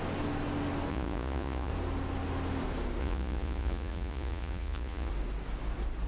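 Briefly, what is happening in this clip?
Truck engine and road noise heard from inside the cab while driving: a steady low drone.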